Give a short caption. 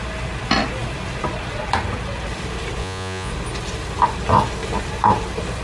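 Cooking in a pan: a utensil stirring food, with a few sharp clicks and knocks against the pan over a low steady background.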